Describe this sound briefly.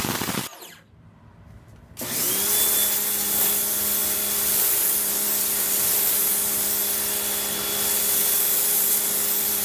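Simoniz 1800 PSI electric pressure washer running, its motor and pump humming steadily under the hiss of the water jet blasting concrete.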